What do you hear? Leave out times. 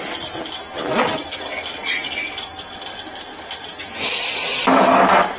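Scattered clicks, knocks and scraping from hands and a tool working at a toilet-paper holder wedged inside a blocked toilet.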